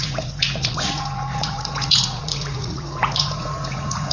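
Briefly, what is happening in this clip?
Stuffed chicken dough balls deep-frying in hot oil: the oil sizzles with frequent small, sharp pops and crackles. A steady low hum runs underneath.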